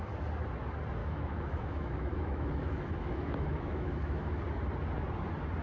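Steady outdoor background rumble, strongest in the deep lows, with a faint click about three seconds in.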